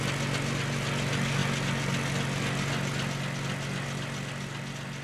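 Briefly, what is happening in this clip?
Honda HT3813 lawn tractor engine running steadily, driving the snowblower's auger through its belt drive.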